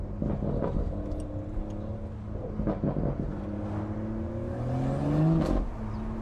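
BMW M140i's turbocharged 3.0-litre straight-six heard from inside the cabin through a 200-cell sports cat and double resonator delete. The exhaust drones steadily, rises in pitch as the car accelerates about five seconds in, then drops, with a few short pops along the way.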